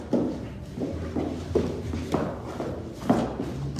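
Dance steps on a wooden floor: about five sharp, unevenly spaced taps of high heels and shoes as a couple moves together.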